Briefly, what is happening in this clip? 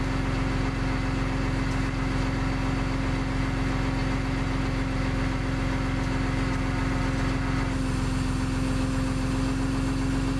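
Vehicle engine running steadily at idle, a constant hum with no change in engine speed.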